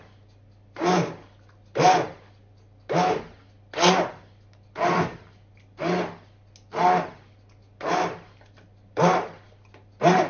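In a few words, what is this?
hand blender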